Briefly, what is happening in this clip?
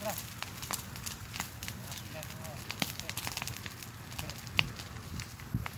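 Dry grass and brush burning in a spreading field fire.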